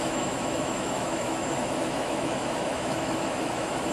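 Steady, even hum and hiss of room air conditioning, unchanging and without breaks.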